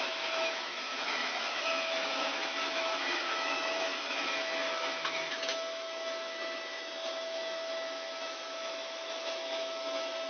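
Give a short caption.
Dyson DC24 Multi Floor upright vacuum cleaner running steadily while pushed over carpet: a constant rush of suction with a steady whine over it.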